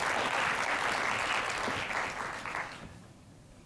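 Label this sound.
audience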